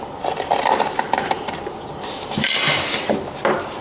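A few light clicks and taps, then a short scraping rustle about two and a half seconds in, from a pencil and a thin wooden scribing block being handled against a skirting board on a timber floor.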